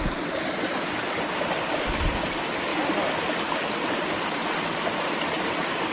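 A small mountain creek running steadily, its water splashing over rocks and little cascades. Two low thumps come about a quarter of a second and two seconds in.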